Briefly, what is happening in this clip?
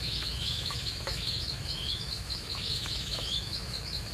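Forest ambience: an insect trills steadily at a high pitch in rapid pulses.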